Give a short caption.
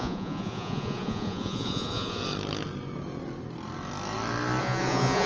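Several racing go-kart engines running at speed as the pack laps the track.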